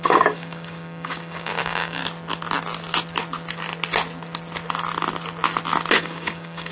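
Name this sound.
plastic wrapper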